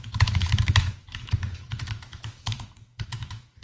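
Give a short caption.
Typing on a computer keyboard.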